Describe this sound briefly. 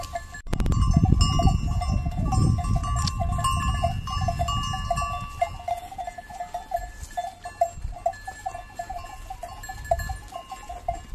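Flock of sheep grazing.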